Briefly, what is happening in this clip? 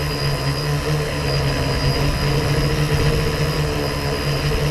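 Electric motors and propellers of a small multirotor drone whirring steadily, as picked up by its onboard camera, the pitch shifting slightly with throttle changes.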